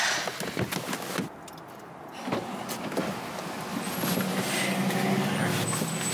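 Car doors being opened and shut as someone climbs out of the back seat and comes round to the front: sharp latch clicks and knocks about half a second in, rustling of clothes against the seat, and a door knock near the end.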